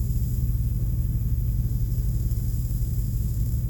Locust singing on the high grass of the Saeftinghe polder. A big container from Hamburg Süd is passing on the schelde river.
Nieuw Namen, Netherlands